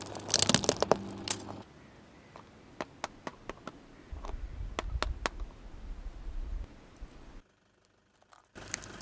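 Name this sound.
chick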